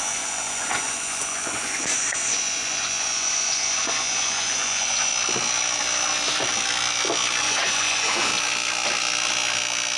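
A steady electrical buzz with several low hums and a thin high whine, growing slightly louder toward the end, with a few light clicks and taps scattered through it.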